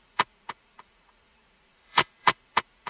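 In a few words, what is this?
snare drum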